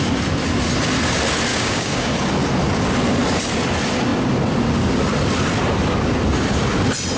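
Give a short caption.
Double-stack intermodal freight train passing close by: a steady rolling rumble of the container cars, with the steel wheels knocking irregularly over rail joints.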